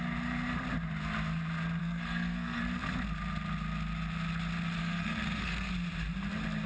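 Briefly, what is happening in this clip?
Onboard sound of a Caterham R300 Superlight race car's engine at racing revs. Its pitch climbs and falls again and again with the throttle and gear changes, over a steady rush of wind and road noise.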